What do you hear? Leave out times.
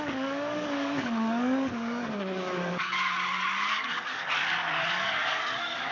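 VW Scirocco drift car's engine revving hard.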